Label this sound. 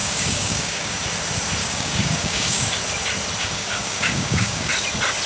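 dog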